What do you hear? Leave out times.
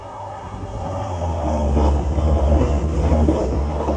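Diesel multiple unit passenger train approaching and passing close beneath.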